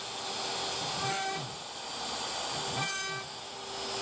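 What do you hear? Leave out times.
CNC router spindle running with a steady high whine while its bit cuts grooves into a wooden drumstick turned on a rotary axis.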